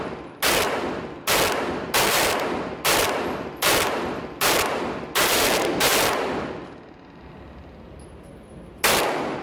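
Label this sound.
pistol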